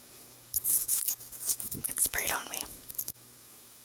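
Small knife cutting and scraping into orange peel close to the microphone: a run of crackly scraping sounds with sharp clicks, loudest a little past the middle, stopping suddenly.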